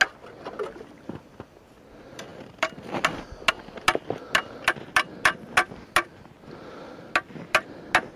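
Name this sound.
taps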